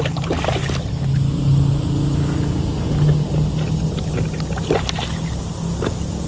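A hooked pickerel thrashing and splashing at the water's surface beside the boat. There is a burst of splashing about half a second in and two shorter splashes near the end, over a steady low hum.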